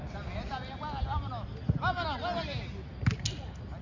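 Men shouting across a soccer pitch, with a few sharp knocks of a soccer ball being kicked; the loudest comes about three seconds in.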